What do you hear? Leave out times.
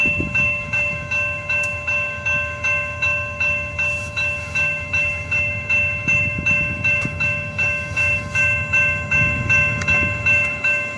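Railroad crossing bell ringing steadily at a regular beat.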